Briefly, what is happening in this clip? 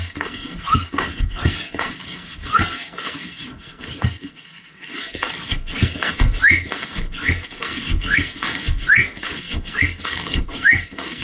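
Hand-held pressure vessel pump worked in quick strokes: a knock on each stroke, many with a short rising squeak.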